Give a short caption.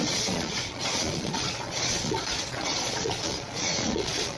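A long metal spoon stirring liquid in a large stainless-steel stock pot, with repeated scrapes and light clinks against the pot and the liquid sloshing.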